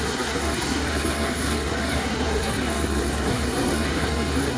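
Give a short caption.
Shantui crawler bulldozer's diesel engine running steadily under load while pushing sand.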